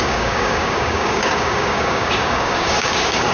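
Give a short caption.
Steady room hiss with a dozen or so light, sharp ticks and taps scattered through it: the small handling noises of an ink brush and paper during sumi-e painting.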